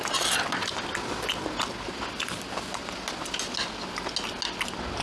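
Someone eating at a table: chewing with many small, scattered clicks over a faint steady hum.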